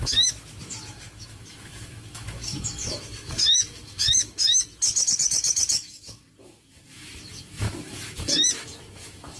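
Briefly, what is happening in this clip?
Sogon songbird singing: sharp, high chirps and quick falling notes, broken by several bursts of fast, buzzy trilling. Wings flutter against the cage now and then.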